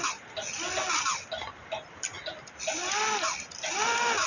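Cuckoo clock movement ticking softly, about once a second, with its rack dropped behind the snail.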